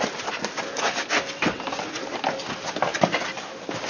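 Footsteps scuffing and knocking irregularly on a rocky cave floor as people walk single file through a narrow passage.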